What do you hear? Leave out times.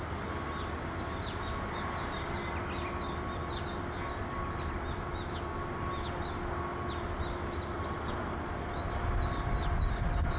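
Small birds chirping and singing in quick scattered phrases over a steady faint hum.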